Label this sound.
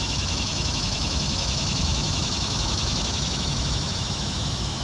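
cicada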